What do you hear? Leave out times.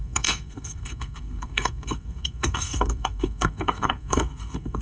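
A sheet of 15 cm origami paper being handled and folded by hand: rustling and crinkling, with many short sharp crackles as the paper flexes and creases.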